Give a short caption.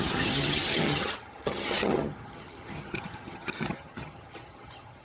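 Objects being handled on a wooden workbench.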